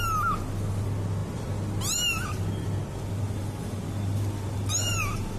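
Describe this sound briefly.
Young tabby-and-white kitten meowing.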